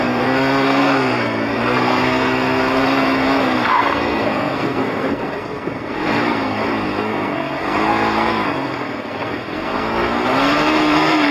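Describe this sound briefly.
Sport quad (ATV) engine revving up and down while being ridden.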